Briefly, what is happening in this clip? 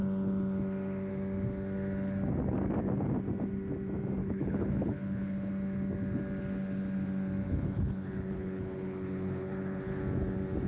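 Fishing boat's motor running steadily at cruising speed, a constant hum, with wind on the microphone and water rushing past the hull.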